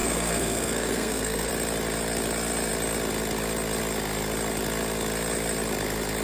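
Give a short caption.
Two-stroke chainsaw engine idling steadily while its low-speed mixture needle is turned to find peak idle RPM during carburetor tuning.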